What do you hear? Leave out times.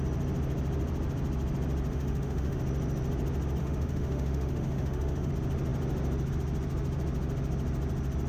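Robinson R44 helicopter in cruise flight, heard from inside the cabin: the steady, even drone of its piston engine and main rotor.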